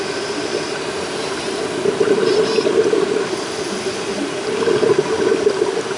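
Scuba divers' exhaled air bubbling and burbling, recorded underwater and sounding muffled. It swells louder twice, about one and a half seconds in and again around four and a half seconds in.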